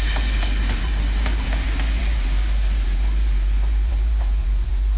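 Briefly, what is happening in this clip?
Class 37 diesel locomotive (English Electric V12) running slowly past at the head of a train.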